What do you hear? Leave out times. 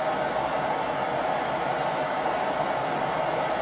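Handheld gas torch burning with a steady hiss, its flame played on a steel bracket in a vise to heat it for bending.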